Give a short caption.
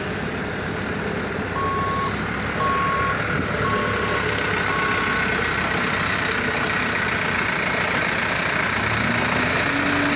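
Diesel construction machinery running steadily.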